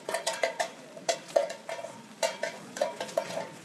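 Empty tin can kicked and clattering along wet asphalt: a string of irregular metallic clanks, about three or four a second, each with a short ring.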